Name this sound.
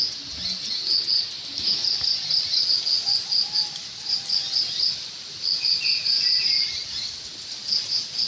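insect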